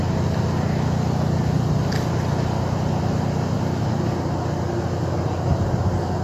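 Steady low background hum with a faint even haze above it, and a couple of soft knocks, one just after the start and one near five and a half seconds in.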